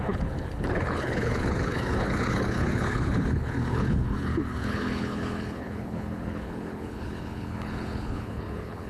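Small single-cylinder minibike engine running at speed with its governor bypassed. The steady drone fades as the bike pulls away down the road.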